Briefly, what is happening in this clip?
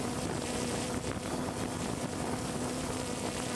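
3DR Solo quadcopter's motors and propellers buzzing steadily, picked up by the camera riding on the drone, with wind rushing over the microphone. The pitch of the buzz shifts a little a few times as the drone adjusts its flight.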